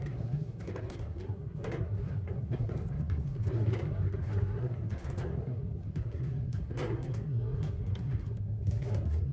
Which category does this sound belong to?
Soundscapes > Indoors